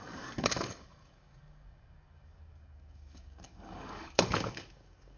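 Plastic toy packaging being handled twice, a few seconds apart. Each time a rustle builds to a sharp crackling snap.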